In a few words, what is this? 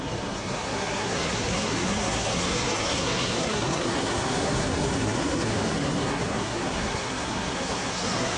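surf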